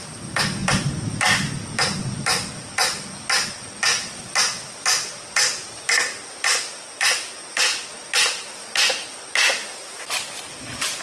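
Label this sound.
chopping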